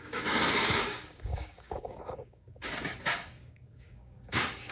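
Wire-mesh live-animal cage trap being handled during assembly: a loud scraping rustle in the first second, then a few sharp metal clicks and rattles.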